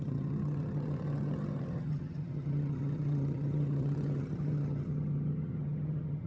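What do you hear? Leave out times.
Honda Grom's small single-cylinder engine riding along.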